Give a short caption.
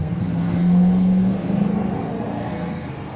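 Engine of an American police car heard from inside the cabin, accelerating.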